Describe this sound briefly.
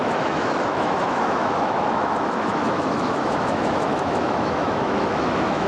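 Freight train of container wagons running past close by, with a steady heavy rumble and the clickety-clack of wheels over the rail joints.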